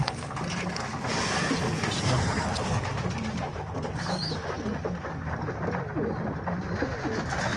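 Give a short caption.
Domestic pigeons cooing in a loft over a steady background hiss.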